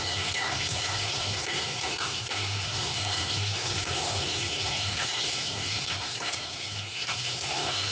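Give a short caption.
A spatula stirring cashews, coconut slices and cumin as they roast in a nonstick frying pan: irregular scrapes and clicks as the nuts tumble against the pan, over a low steady hum.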